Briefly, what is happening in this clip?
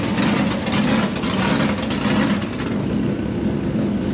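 Dirt late model race car engines running on the dirt track.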